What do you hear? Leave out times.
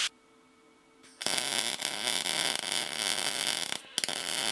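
Angle grinder with a cutoff wheel cutting a steel strip.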